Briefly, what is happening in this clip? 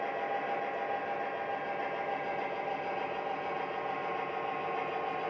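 MTH Proto-Sound 2 sound system of an O-scale Southern EMD GP35 model playing its diesel idle through the locomotive's small speaker: a steady engine hum.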